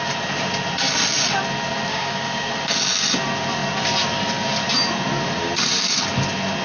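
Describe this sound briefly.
Stick (shielded metal arc) welding.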